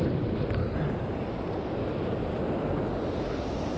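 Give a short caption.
Whitewater rapids rushing around an inflatable raft: a steady, unbroken roar of churning river water.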